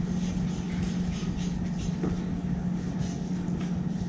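Short, repeated strokes of a marker on flip-chart paper, heard faintly over a steady low hum.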